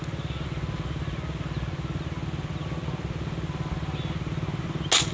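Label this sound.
air rifle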